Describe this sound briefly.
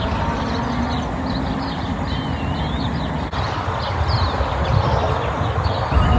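Outdoor ambience dominated by birds chirping and whistling throughout.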